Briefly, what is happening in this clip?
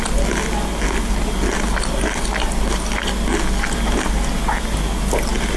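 Close-miked eating: chewing and biting.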